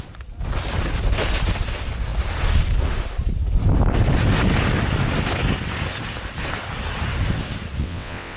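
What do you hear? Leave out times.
Wind rushing and buffeting over the microphone during a fast ski descent, with skis scraping and hissing through chopped-up snow in surges from turn to turn.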